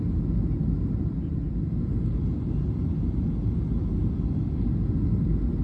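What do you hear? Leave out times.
Steady low rumble of cabin noise inside a Boeing 737-800 on its descent to land, the engines and rushing air heard from a window seat over the wing.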